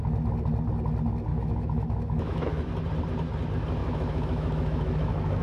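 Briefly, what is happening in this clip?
Twin-turbocharged LS1 V8 in an 80 Series Toyota Land Cruiser starting up.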